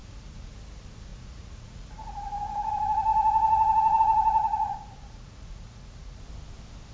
tawny owls calls and approaching thunderstorm ... xlr SASS on tripod to Zoom H5 ... bird calls ... pheasant ... little owl ... red-legged partridge ... there is clipping ... unattended recording ... first real thunderclap at 17:20 ... still don't know why low level rumbles set the pheasants calling ... not one or two ... most of them ... 0